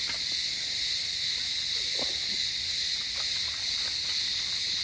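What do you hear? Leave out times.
Steady high-pitched drone of an insect chorus, unchanging throughout, with faint scattered clicks of puppies eating from a metal bowl.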